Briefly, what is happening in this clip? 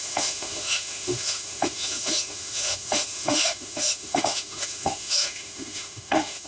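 Tomato pieces sizzling in hot oil in a steel pot while a spatula stirs and crushes them, scraping and tapping against the pot bottom many times.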